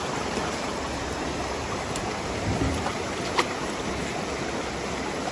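Shallow stream running over rocks, a steady rush of water, with one brief sharp click a little past halfway.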